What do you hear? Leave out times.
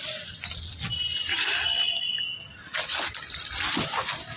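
Rustling and crunching of leaves, twigs and undergrowth being pushed through, with scattered small snaps and clicks.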